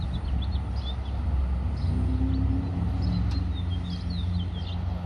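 Low, steady rumble of a car engine running, its hum firming into a steady tone about two seconds in, with small birds chirping repeatedly over it.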